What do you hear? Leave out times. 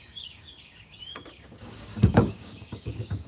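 Scattered sharp knocks and small birds chirping.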